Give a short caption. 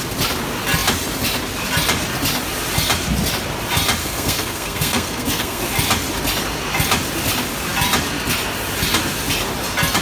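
Automatic vertical form-fill-seal snack packing machine running.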